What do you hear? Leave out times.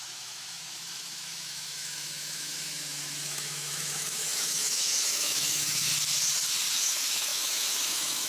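N-gauge model trains running on curved cant track: a steady hiss of small metal wheels rolling on the rails, with a faint low motor hum.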